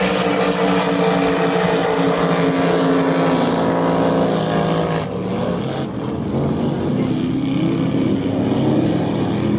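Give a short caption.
Several supercharged V8 race boats running flat out together, a loud continuous multi-engine drone.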